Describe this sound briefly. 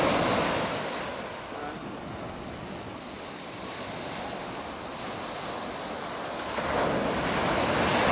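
Ocean surf breaking on a shore.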